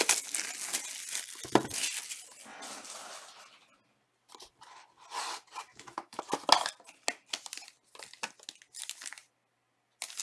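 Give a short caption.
Trading-card box packaging being torn open and handled: crinkling plastic wrap and tearing with many short clicks and scrapes.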